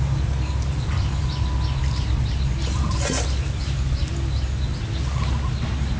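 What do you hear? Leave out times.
Outdoor background.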